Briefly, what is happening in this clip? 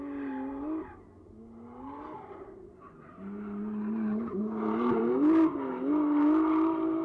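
Drift cars' engines revving hard in surges, the pitch climbing and falling with the throttle, with tyre squeal as the cars slide.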